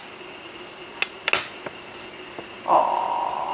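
Hands handling a reborn baby doll wrapped in a fleece blanket: two sharp clicks about a second in, the second one loud, then a steady muffled sound in the last second.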